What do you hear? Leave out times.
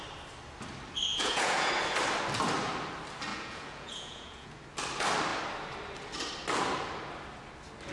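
Squash rally.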